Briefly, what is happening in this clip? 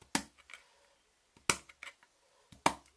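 Chef's knife chopping on a plastic cutting board.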